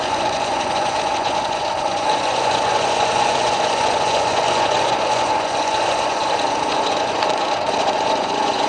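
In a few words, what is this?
dirt bike engine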